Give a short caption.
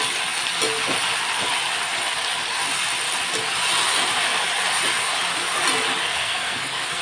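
Wet, freshly washed spinach sizzling steadily in hot oil in a kadhai as it is turned over and mixed, with scattered small clicks and knocks of the stirring against the pan.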